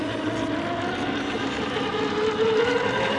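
Scale RC crawler's electric motor and gear drivetrain whining under throttle, its pitch wavering. It gets louder and higher about two and a half seconds in.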